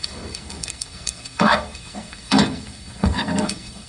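A metal spoon stirs dry shredded squid in an oiled nonstick frying pan over low heat, with a soft sizzle and small clicks. Louder scrapes and knocks of the spoon against the pan come about one and a half seconds in, again about a second later, and once more near the end.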